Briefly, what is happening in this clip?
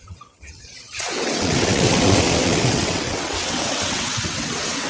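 Sea surf washing onto a sandy beach, mixed with wind buffeting the phone's microphone.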